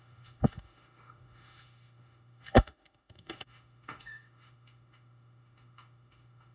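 Handling noise from the camera being set up: two sharp knocks about two seconds apart, then a few fainter clicks, over a low steady hum.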